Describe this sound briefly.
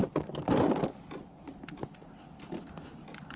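A few sudden crunching, crackling knocks on ice.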